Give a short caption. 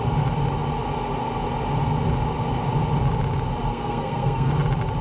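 Steady engine and air noise aboard a T-45 Goshawk jet trainer in low-level flight, its single Adour turbofan running at a constant setting, a steady hum and whine over a broad rush.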